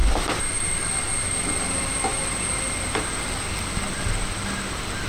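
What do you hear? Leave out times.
A broad metal knife blade knocking and scraping on a wooden board as a slab of jaggery-peanut candy is cut into squares and the pieces are lifted. The knocks are scattered and irregular.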